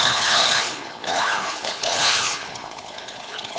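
Two-stroke chainsaw revved in quick repeated blips. It drops to a lower idle for about a second, then revs again near the end.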